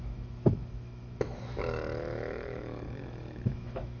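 Light taps of handling, and about two seconds in a faint, low vocal sound from a person, a hum or mumble lasting about a second.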